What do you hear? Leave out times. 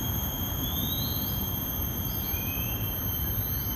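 Night outdoor ambience: steady high-pitched insect trilling over a low steady rumble of city traffic.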